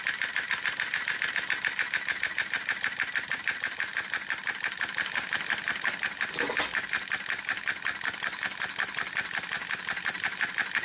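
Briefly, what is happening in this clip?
Homemade syringe compressed-air engine running at a steady speed: a fast, even rhythm of short air puffs and clicks, one with each stroke of the syringe piston, as the jar-lid flywheel spins.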